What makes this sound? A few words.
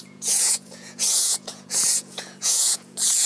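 breathing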